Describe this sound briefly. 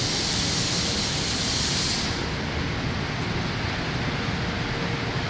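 Steady factory-floor din of fans and machinery, with a faint steady hum underneath.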